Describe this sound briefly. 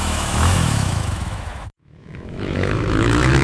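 Motocross dirt bike engines running and revving, rising and falling in pitch.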